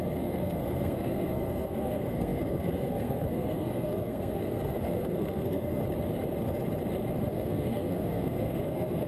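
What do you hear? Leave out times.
Steady wind buffeting on the microphone of a bike-mounted camera while an electric bike rides along at speed, mixed with tyre noise on asphalt.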